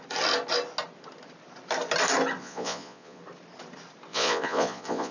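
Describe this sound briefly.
Wood being worked by hand.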